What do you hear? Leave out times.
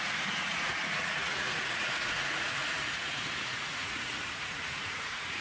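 HO scale model train running on sectional track: a steady rolling noise of wheels on rails.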